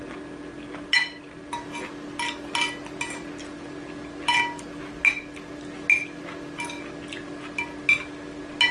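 Metal spoon and fork clinking and scraping against a ceramic plate while eating: a dozen or so sharp, ringing clinks at irregular intervals, over a steady low hum.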